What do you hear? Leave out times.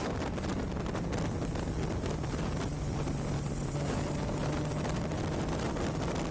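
Onboard sound of a VITA-01 race car at racing speed: its Toyota 1.5-litre four-cylinder engine running hard under heavy wind rush on the microphone.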